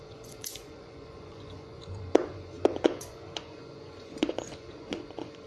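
Chewing pieces of broken baked-clay diya (small oil lamp), a run of sharp crunches with several close together from about two seconds in, over a faint steady hum.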